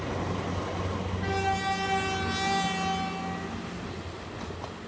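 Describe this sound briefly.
PNR 900 class diesel locomotive and its ex-JR East 203 series coaches rolling past close by.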